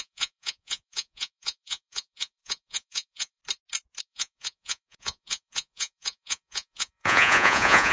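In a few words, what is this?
clock tick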